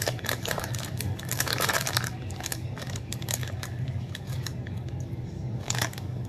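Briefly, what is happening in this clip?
Plastic snack wrapper being handled and opened.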